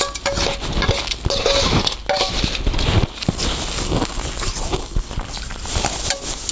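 Crunching and crackling of frozen coloured ice being chewed, with a metal spoon clinking against a stainless steel bowl, a few of the clinks ringing briefly.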